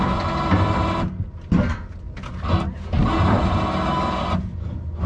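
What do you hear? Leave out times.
A winch running in short pulls, with steel scraping and knocking, as the new steel screen is dragged into place inside a wood grinder beside the hammermill rotor. The hum stops briefly a few times between pulls.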